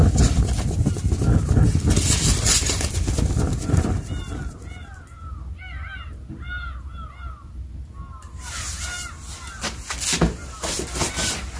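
Birds calling: a run of many short, arching calls over several seconds, amid scattered knocks and rustling.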